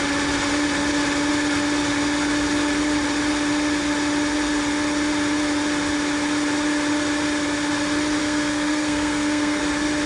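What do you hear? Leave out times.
Countertop blender blending a smoothie of ice, leafy greens and chopped fruit and vegetables.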